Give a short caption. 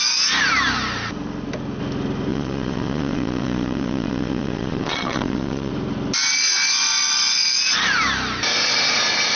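Electric power saws cutting wooden boards.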